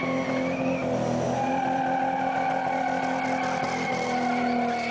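An SUV drifting on tarmac, its engine held at high revs while the tyres squeal in long, steady tones.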